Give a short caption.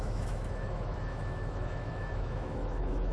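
Steady low drone of a ship's engines and machinery, heard from inside the vessel.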